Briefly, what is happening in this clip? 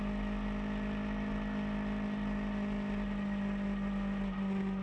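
Motorcycle engine running at cruising speed under the rider, with wind rush on the microphone.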